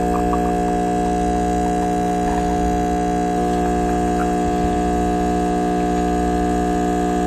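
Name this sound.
espresso machine pump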